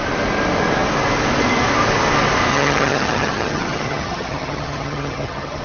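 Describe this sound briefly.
City street traffic with a vehicle passing.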